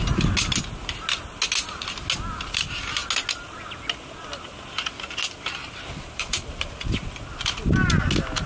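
Irregular sharp clicks and clacks of metal tent pole sections being handled and fitted together. Rustling of the polycotton tent canvas near the start and again near the end.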